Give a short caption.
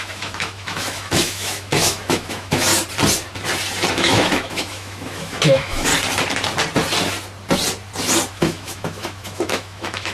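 The deflated Sundom camping mat's ripstop nylon fabric rustling and crinkling in irregular swishes as hands smooth and flatten it out.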